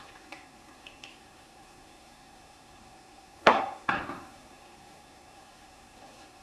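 A few faint clicks and taps, then two sharp knocks about half a second apart as a plastic oil syringe is set down on the workbench, the first knock the louder.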